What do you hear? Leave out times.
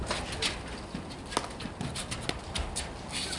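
Platform tennis rally: paddles popping the ball, with a run of quick knocks and scuffs from players' footsteps on the court deck.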